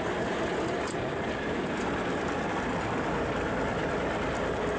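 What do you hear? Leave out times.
Cummins diesel engine of a 1984 Kenworth W900 truck idling steadily.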